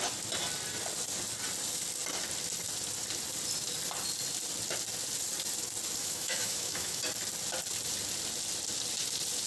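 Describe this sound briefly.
Chopped capsicum and onion sizzling in butter and oil in a frying pan while a steel ladle stirs them.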